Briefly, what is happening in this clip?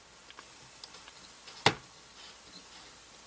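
Small metal parts of KNS non-rotating trigger and hammer pins, their retainer and screw, clicking against an AR-15 lower receiver as they are fitted by hand.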